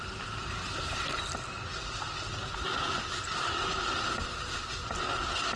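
Wheelchair rolling along a gangway's deck, with a few irregular knocks and clatters as the wheels cross joints and bumps, the loudest about three seconds in, over a steady hum.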